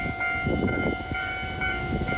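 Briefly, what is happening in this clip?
Level-crossing warning alarm ringing steadily over a low rumble.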